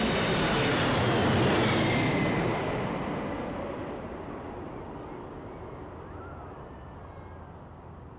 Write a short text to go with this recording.
Montreal international Airport (YUL). This is a spot where people meet to watch the jets arrivals (plane spotting). The planes passes about 40-50 meters above our heads and land just the other side of the highway. Many people take pictures, some are filming, I was alone recording the sound ... :) Zoom H2n, 4 channels mode no editing.